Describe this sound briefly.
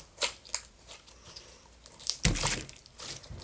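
A bubble of slime being popped and squeezed in the hands close to the microphone: a run of small crackling pops.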